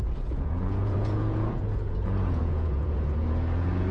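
Mitsubishi Pajero's engine running under load, heard from inside the cabin over a deep steady rumble. The revs sag about a second in, then climb steadily through the last two seconds.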